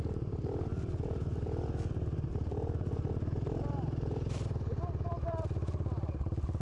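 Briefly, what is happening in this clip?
Dirt bike engine running steadily under way on a dirt track, heard from a helmet camera, with wind on the microphone.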